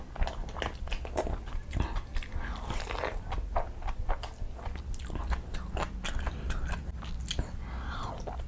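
Close-miked eating: a person chewing mouthfuls of meat curry, eaten by hand, with many quick smacking clicks of the lips and mouth.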